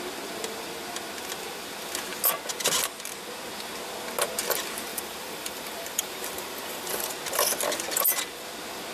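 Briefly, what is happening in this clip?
Scattered light metallic clinks and clicks of hand tools and a printed circuit board being handled on a workbench.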